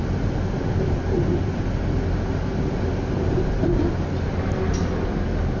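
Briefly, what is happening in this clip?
Konstal 105Na tram heard from inside while running along the track.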